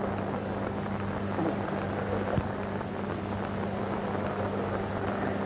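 Steady hiss and low hum of an old live recitation recording during a pause between verses. At the very end the reciter's voice slides up as the recitation resumes.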